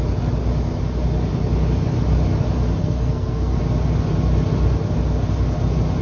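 Steady low drone of a semi-truck's engine and tyre noise heard inside the cab while cruising on the highway.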